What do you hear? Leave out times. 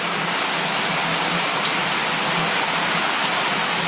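Steady rain falling outdoors: an even, faint hiss.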